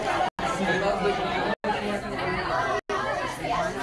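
Several voices chattering at once in a busy, echoing room, with one word, "no", picked out near the start. The sound cuts to dead silence for a split second three times, as each short clip ends and the next begins.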